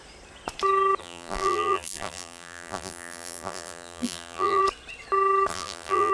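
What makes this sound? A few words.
mobile phone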